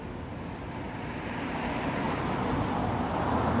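A road vehicle passing on the street, its tyre and engine noise swelling steadily and peaking near the end.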